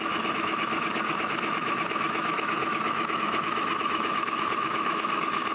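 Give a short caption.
Large LG washing-machine motor-generator rig running steadily off a power inverter, making a loud, even mechanical running noise with a steady high whine.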